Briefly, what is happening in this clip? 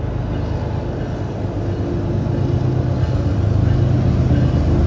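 Diesel locomotives of a CSX freight train approaching, their engine drone growing steadily louder.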